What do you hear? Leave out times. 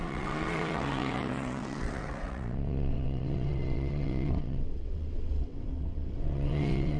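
Mercedes SL 63 AMG's twin-turbo V8 accelerating hard, its note rising in pitch through each gear and dropping at every upshift, several times over.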